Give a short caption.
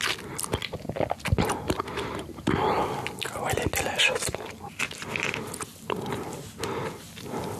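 Close-miked chewing of soft gummy candies.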